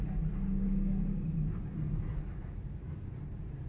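City bus engine running: a heavy low rumble with a steady low hum that is strong for the first two seconds, then fades.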